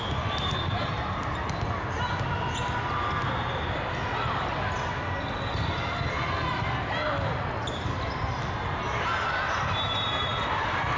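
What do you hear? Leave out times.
Hall ambience at a multi-court volleyball tournament: a steady babble of many voices, with volleyballs being hit and bouncing on the courts.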